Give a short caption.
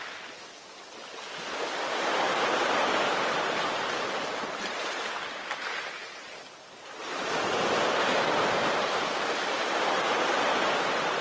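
Small waves breaking and washing over a pebble beach.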